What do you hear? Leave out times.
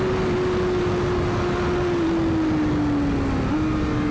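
Sportbike engine pulling hard through the gears.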